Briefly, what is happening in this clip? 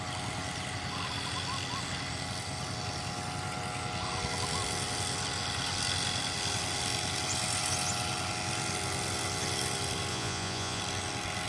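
Small engine of a backpack power sprayer running steadily while it blows a spray mist, a continuous engine drone.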